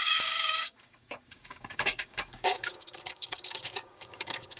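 A power tool runs with a steady, high whir and stops about half a second in. Scattered clicks, knocks and scraping of tools and metal parts being handled follow.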